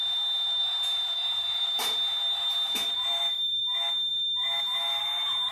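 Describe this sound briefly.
Warning buzzer of a model railway crossing sounding one steady high-pitched tone while the toy train passes the closed barriers.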